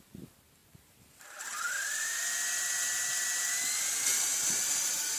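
Toy radio-controlled helicopter's small electric motor spinning up about one and a half seconds in, to a steady high whine with rotor hiss. The whine rises in pitch at first, then holds level.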